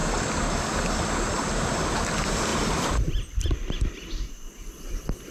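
Steady rush of a shallow river flowing over rocks. About three seconds in it gives way to a quieter outdoor background: a thin, high insect drone and a few faint knocks.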